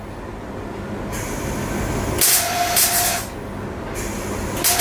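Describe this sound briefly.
Arc welding.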